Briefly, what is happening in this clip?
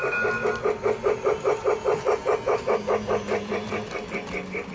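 Lionel Polar Express toy train running on its track.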